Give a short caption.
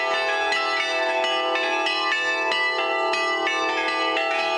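A set of church bells hung in a steel frame, rung by an automated system in a fast peal of many overlapping strikes.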